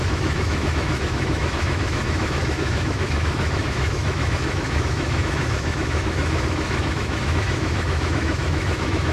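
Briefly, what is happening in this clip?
Automatic bowling pinsetter machinery running with a steady low hum, setting a fresh rack of pins.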